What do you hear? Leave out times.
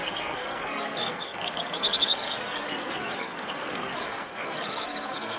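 Several birds chirping and singing over a steady hiss, with quick up-and-down whistles and fast trills.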